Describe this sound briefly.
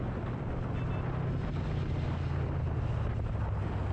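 Kawasaki Z900's inline-four engine running while riding, with wind rushing over the microphone.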